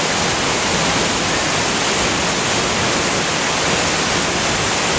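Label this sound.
stream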